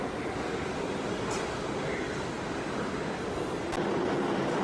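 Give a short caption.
NYC subway train running past on the tracks beyond the platform: a steady rumble of wheels on rail that slowly grows.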